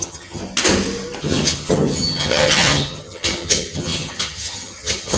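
Irregular slaps and knocks of footsteps in slip-on sandals climbing a tiled staircase, with a louder, noisier moment about two and a half seconds in.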